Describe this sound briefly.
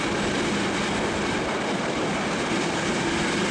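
Container freight train's wagons rolling past on the adjacent track: loud, steady noise of steel wheels running on the rails.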